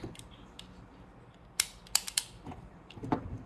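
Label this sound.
pistol magazine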